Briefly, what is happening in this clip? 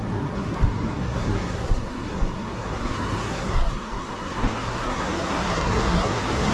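Surf washing over coastal rocks, with wind on the microphone.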